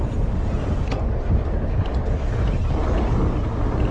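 Wind buffeting a GoPro Hero 9's microphone on a fast mountain bike descent over a dry dirt trail, a steady rumble, with a few sharp rattles from the bike.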